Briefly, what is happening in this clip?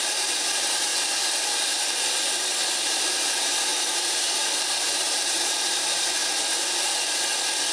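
Compressed-air operated wet and dry vacuum cleaner running, a steady loud rush of air as its floor nozzle picks up spilled flux powder.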